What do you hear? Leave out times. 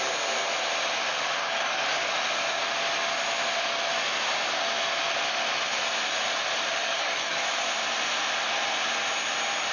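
Steady jet-turbine rush and whine around a parked C-5B Galaxy.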